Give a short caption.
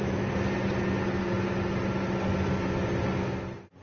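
Steady drone of a bus engine heard inside the cabin while the bus drives along.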